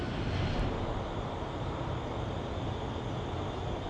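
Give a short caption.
Airliner jet engines.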